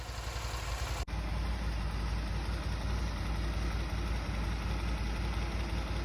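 Rotax 1000 V-twin of a 2007 Aprilia Caponord ETV1000 idling steadily, running to circulate fresh oil through its dry-sump system after an oil change. The engine gets louder after a short break about a second in, then dies away near the end as it is switched off.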